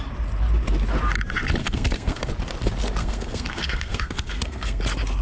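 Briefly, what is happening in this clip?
A white domestic goose honking several times in alarm as it is chased.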